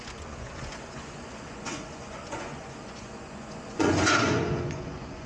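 Steady machine noise of a commercial dish area, with a loud metallic clatter about three and a half seconds in that rings briefly and fades over about a second, like metal kitchenware or a dish rack being handled.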